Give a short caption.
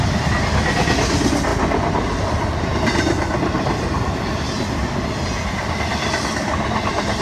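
Florida East Coast Railway double-stack intermodal freight cars rolling past: a steady rumble of steel wheels on rail, with wheels clicking over rail joints in a regular clickety-clack.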